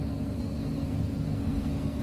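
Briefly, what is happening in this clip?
Inside a MAZ 103.485 city bus under way: its Mercedes-Benz diesel engine and Allison automatic gearbox run steadily, with road noise and a few knocks from the body.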